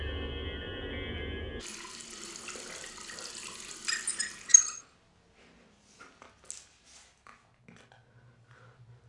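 Steady held tones cut off about two seconds in and give way to an even hiss of running water, like a tap, which stops about five seconds in. Scattered faint drips and small clicks follow, with a low hum starting near the end.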